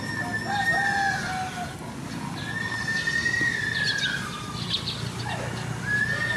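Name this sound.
rooster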